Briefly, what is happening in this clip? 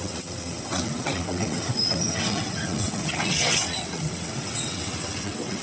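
Sany SY235C crawler excavator on the move: its diesel engine running while the steel tracks clank and squeal, with short high squeals standing out a few times.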